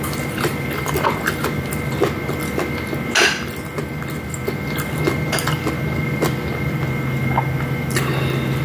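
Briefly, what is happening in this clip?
Eating sounds: chewing, and scattered clicks and taps of fingers picking rice and fried pork off a plate.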